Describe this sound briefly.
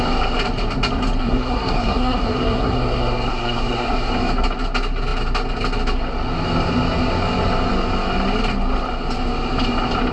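Seat Leon Supercopa MK1 race car's engine heard from inside the cockpit, driven hard, its pitch rising and dropping again and again through the gears, with road and wind noise and scattered short knocks.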